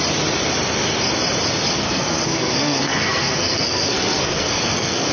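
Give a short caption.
Steady chorus of insects, a high, fast-pulsing trill.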